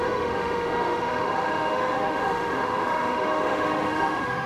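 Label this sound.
freight train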